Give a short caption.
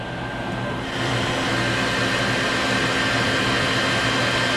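A steady hum.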